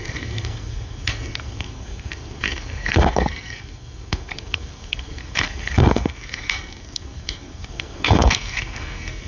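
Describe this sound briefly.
A decorated bar of soap being cut and snapped apart with a knife.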